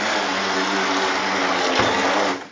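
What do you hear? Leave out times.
Electric RC boat's motor running at a steady high speed, a motor whine over a strong hissing rush.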